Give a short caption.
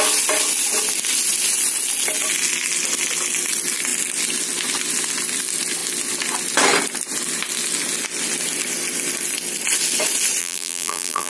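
Sliced red onions frying with a steady high sizzle in a cast-iron skillet, stirred with a wooden spatula that now and then strikes the pan with a short knock.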